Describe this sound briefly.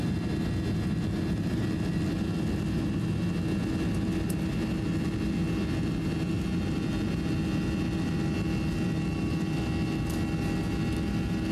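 Inside the cabin of a Boeing 737-800, its CFM56 turbofan engines running at takeoff thrust through the takeoff run and lift-off: a steady, loud low rumble with several steady whining fan tones on top.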